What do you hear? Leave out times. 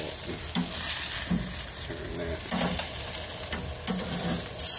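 Chicken pieces sizzling on a grill's hot grates, a steady hiss, with scattered sharp clicks of metal tongs against the grate as the pieces are turned.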